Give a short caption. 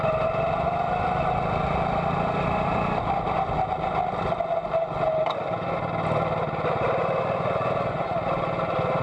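Onboard sound of a Junior Honda quarter midget's single-cylinder Honda engine running hard at racing speed. Its pitch rises and falls gently as the car goes around the oval.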